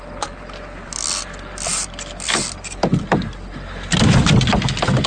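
Knocks, clicks and scraping rustles of gear and a caught catfish being handled on a plastic sit-on kayak deck, with a loud cluster of thumps about four seconds in.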